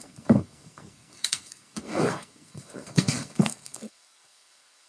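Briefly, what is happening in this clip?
A cardboard trading-card box being handled on a table.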